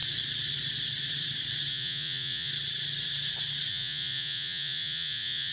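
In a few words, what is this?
insects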